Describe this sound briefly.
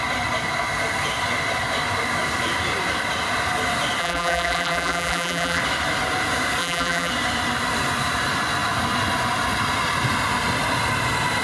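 Steam-hauled train behind the LNER A3 locomotive Flying Scotsman running on the rails.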